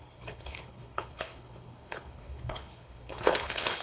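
Cardboard box flaps being opened and handled, with scattered light clicks and taps, then a denser crackle of plastic packaging near the end as the wrapped reel is lifted out.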